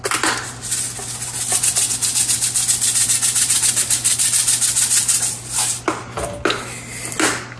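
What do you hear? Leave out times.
Plastic shaker of ranchero seasoning being shaken over raw ribs, the granules rattling in rapid, even shakes.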